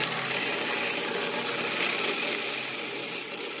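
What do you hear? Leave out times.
Grob NS18 vertical metal-cutting bandsaw's fine-tooth blade cutting through 10-gauge steel plate fed by hand: a steady rasping cut over the machine's running hum.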